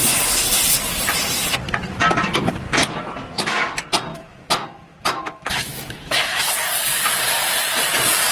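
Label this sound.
gas torch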